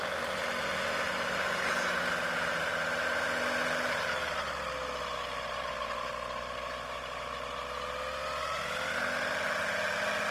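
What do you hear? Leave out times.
Suzuki G13BB four-cylinder car engine on an Eagle ultralight trike, driving its pusher propeller.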